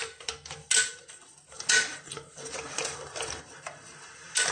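Sharp plastic clicks and taps as the plastic coupling nut of a flexible toilet supply hose is hand-threaded onto the fill valve inlet under the tank. There are about five distinct clicks, roughly one a second, with two close together near the end.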